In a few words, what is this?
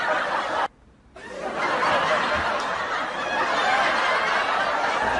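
laughter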